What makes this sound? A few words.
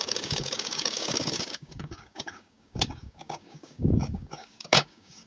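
sewing machine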